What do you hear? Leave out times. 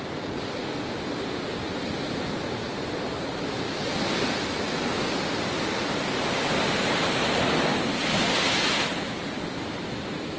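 Heavy cyclone storm surf: big waves breaking continuously into white water in a steady rushing wash. The surge swells several times.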